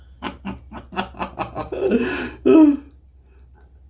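A man laughing: a quick run of short laughs, about five a second, ending in a louder, longer laugh about three seconds in.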